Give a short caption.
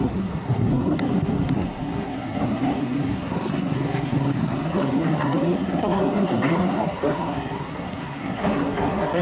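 Cat hydraulic excavator's diesel engine running steadily under load as it digs in the riverbed.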